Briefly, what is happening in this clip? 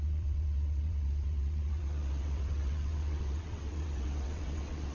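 Chevy 350 small-block V8 running at idle on a fresh set of spark plugs, steady and even.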